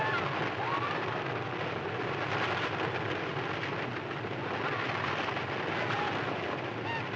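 Early sound-film soundtrack of a land rush: a dense, steady rumble of many galloping horses and wagons, with short shouts and cries rising over it about half a second in and again, more often, near the end.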